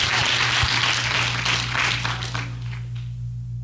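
A congregation applauding, the clapping dying away over the first three seconds, over a steady low hum.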